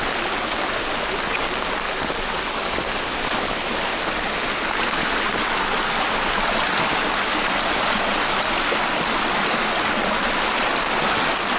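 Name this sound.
stream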